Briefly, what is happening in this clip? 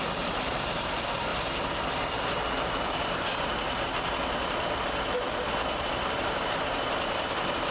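Circular sawmill running.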